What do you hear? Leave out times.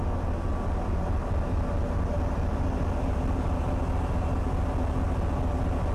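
Diesel engine of an NDJ3 DMU power car running while the train stands at the platform: a loud, steady howl over a deep rumble, with several held whining tones.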